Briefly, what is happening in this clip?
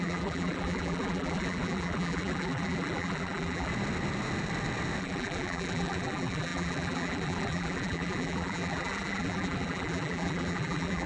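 Mini Skywalker RC plane's electric motor and propeller whining steadily, with wind rushing over the onboard camera's microphone.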